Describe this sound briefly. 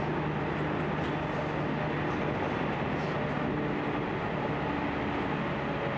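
Inside a JR 313 series electric train running at speed: a steady rumble of wheels on rail with a low hum that shifts slightly in pitch a couple of times.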